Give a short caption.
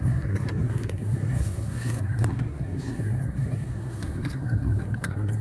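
Steady low rumble of engine and road noise heard from inside a moving car.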